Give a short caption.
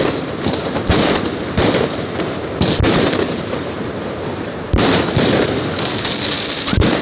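Aerial firework shells bursting in an irregular barrage of sharp bangs, dozens of them, some in quick succession.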